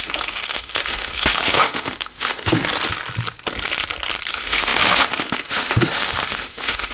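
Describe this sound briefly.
Foil wrappers of trading-card packs being torn open and crumpled in irregular bursts, with cards handled and slid into stacks on the table in between.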